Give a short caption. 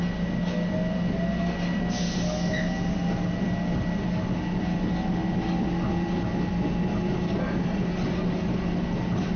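Running noise inside an electric commuter train pulling away from a station: a steady low hum with faint whines slowly rising in pitch as it picks up speed.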